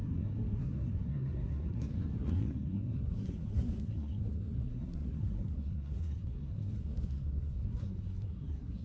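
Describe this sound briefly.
Bus on the move.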